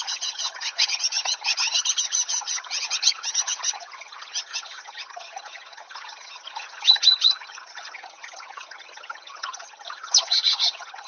Lokovec, Čepovan, Slovenia - Bird Sound Recordings (Heavy and Emotional Male Discussion)
Sound recordings of different species of birds. I caught them just in the moment, while they were having emotionally strong discussion, thanks to a lady, which had just landed to a tree, where there was a birdhouse and inside of it was nicely filled with bird food.
TASCAM DR-100 MKIII
Micro USI
The recorder and microphones were nicely placed on the window sill so that birds could be recorded at the closest possible distance.
Slovenija, 10 July 2020